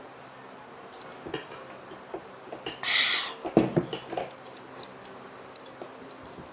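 Tableware sounds at a meal: scattered light clicks of dishes and a drinking glass on a table, with a short hiss about three seconds in and a few sharper knocks just before and after four seconds, as of the glass being set down.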